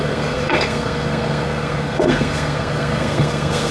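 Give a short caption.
A glazed clay donabe rice pot and its ceramic lid knocking against wood as the pot is set down on a wooden trivet and the lid is laid on the counter: a few short sharp knocks, the first the loudest, over a steady low hum.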